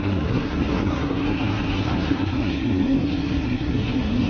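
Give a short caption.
Yamaha R6's inline-four engine pulling at steady mid-range revs while riding.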